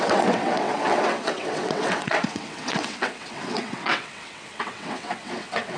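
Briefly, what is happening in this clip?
Skateboard wheels rolling over concrete paving slabs, punctuated by sharp clacks and knocks from the wheels and board.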